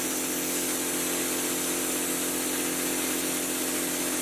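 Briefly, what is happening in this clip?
Drywall hopper gun spraying orange peel texture on compressed air: a steady machine hum under a constant high hiss of air and mud leaving the nozzle.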